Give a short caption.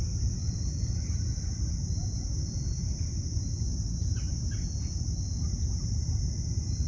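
Steady chorus of insects: a continuous high trill with faint regular pulses, over a low, even rumble.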